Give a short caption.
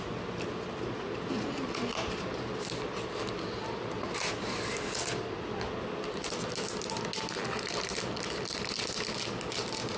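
Cardboard box and plastic packaging handled while a phone case is unboxed. A few separate sharp clicks from the box come first.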